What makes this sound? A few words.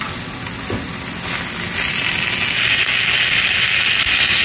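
frying bacon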